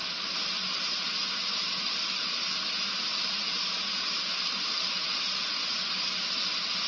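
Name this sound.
hiss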